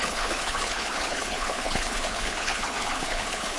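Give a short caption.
Steady rushing of running water, like a stream.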